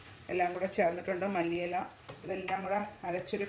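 A woman speaking, with a faint sizzle of green beans and chana dal being stirred with a spatula in a frying pan beneath her voice.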